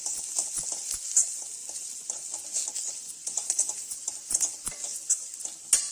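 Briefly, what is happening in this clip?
Steel ladle scraping and knocking against a stainless steel kadai as onion, tomato and spice powders are stirred in hot oil, with many sharp clicks throughout. Under them the masala sizzles on low heat.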